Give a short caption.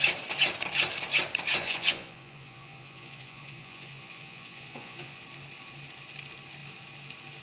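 A spatula scrapes and stirs a thick egg-noodle and vegetable mixture in a nonstick pan.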